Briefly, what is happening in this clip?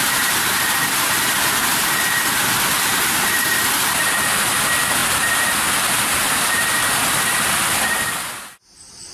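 Heavy rain pouring down in a steady hiss.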